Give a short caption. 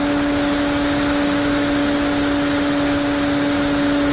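Skyhunter RC plane's electric motor and pusher propeller running under power, heard from the onboard camera as a loud, steady whine over a rush of air.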